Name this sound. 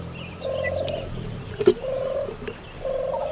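bird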